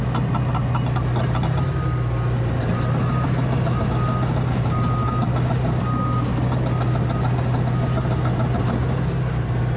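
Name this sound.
bulldozer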